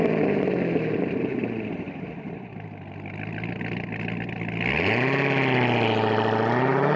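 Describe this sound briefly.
Cammed C6 Corvette Z06's 7.0-litre LS7 V8, with a custom-grind camshaft, Corsa X-pipe and Borla ATAK mufflers, revving hard and pulling away, its exhaust note climbing steeply and dropping back again and again as it shifts up through the gears. The sound fades as the car draws away.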